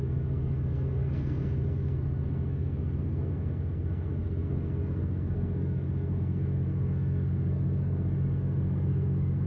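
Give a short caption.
Class 323 electric multiple unit running at a steady speed, heard from on board: a loud, even low rumble with a few steady hum tones and occasional faint clicks.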